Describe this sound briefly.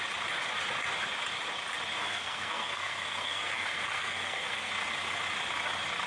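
Toyota LandCruiser HJ75 ute's diesel engine running as it drives, faint and distant, slowly growing louder as it approaches.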